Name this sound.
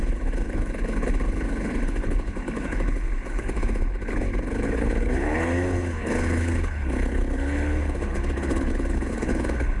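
dirt bike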